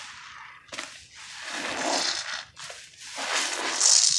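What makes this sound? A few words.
sponge squeezing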